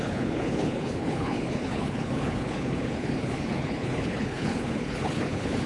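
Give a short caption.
A New York City Subway J train running at speed, heard from inside the car: the steady rumble of wheels on the rails, with faint clicks throughout.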